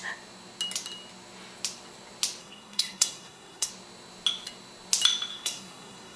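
Wooden chopsticks tapping and clicking irregularly against a ceramic bowl and against each other as a toddler fumbles with them for the first time: about a dozen sharp taps, some with a brief ring, and a quick rattle of several about two and a half seconds in.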